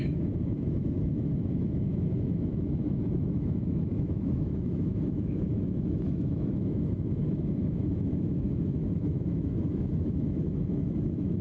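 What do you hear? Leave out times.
Steady, loud cabin noise of a Boeing 737-900 in flight: its CFM56-7B engines and rushing air are heard through the fuselage as a low, even rumble that does not change.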